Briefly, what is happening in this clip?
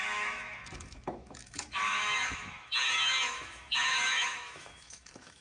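Fire alarm horns sounding the temporal-three evacuation pattern: three short blasts, a pause.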